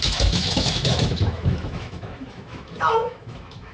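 Siberian huskies scrambling about, with quick clicks and clatter of claws on a hard floor in the first second or so. About three seconds in, a husky gives a short whine.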